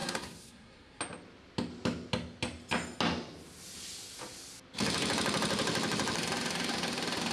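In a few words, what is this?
impact wrench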